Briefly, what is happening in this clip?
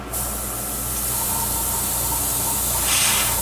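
Airbrush spraying paint onto a fishing lure: two long bursts of hiss.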